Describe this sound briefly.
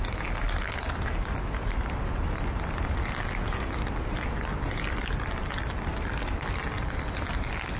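Outdoor city street ambience heard while walking: a steady low rumble of traffic under many small scattered clicks and taps from footsteps.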